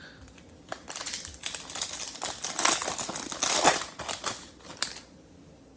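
Foil wrapper of a Topps Chrome baseball card pack crinkling and tearing as it is ripped open by hand. It starts about half a second in, is busiest in the middle and stops about a second before the end.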